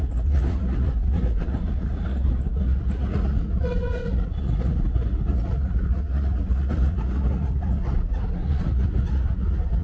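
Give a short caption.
Bus running along a highway: a steady heavy rumble of engine and road noise.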